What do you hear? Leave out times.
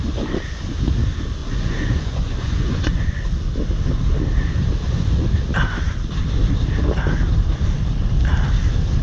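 Wind rumbling on the microphone, with the snowboard scraping and hissing over snow as it slides downhill, steady throughout.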